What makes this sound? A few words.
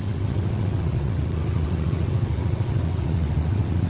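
airplane engine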